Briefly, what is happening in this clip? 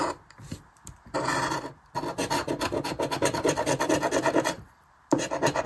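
A large metal coin scratching the coating off a scratch-off lottery ticket in rapid back-and-forth strokes.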